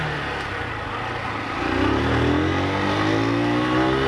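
Motorcycle engine accelerating hard, its pitch climbing steadily and getting louder from about two seconds in.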